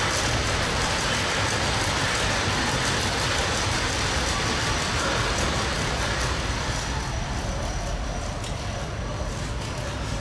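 Steady whirring and rushing of exercise machines (cross-trainer and exercise bike) being worked hard, easing off slightly in the second half.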